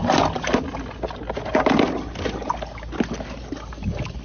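Blue plastic submersible sump pump and its corrugated hose being handled and set down into a sump basin: several sharp knocks against the basin, with water sloshing. The pump is not yet running.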